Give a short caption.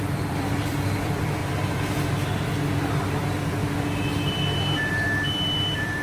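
Inside a Chennai Metro train carriage: the train's steady low electric hum at the platform.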